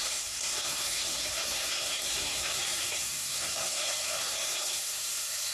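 Onion-garlic masala paste with turmeric and chilli powder sizzling in mustard oil in a metal kadai, while a spatula stirs and scrapes it. The stirring stops about five seconds in, leaving only the steady sizzle.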